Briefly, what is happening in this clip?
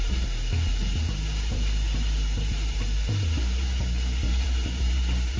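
Steady hiss of water running slowly into a two-piece toilet's tank through the fill valve, turned on low.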